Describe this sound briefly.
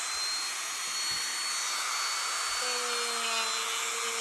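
Handheld rotary tool spinning a felt polishing bob against the steel of an usuba knife blade: a steady high motor whine over a rubbing hiss, with a few brief louder scrapes.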